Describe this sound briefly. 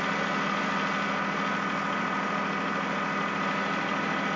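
Compact tractor engine running steadily, heard from the operator's seat, its note stepping up and down a few times as the engine speed changes.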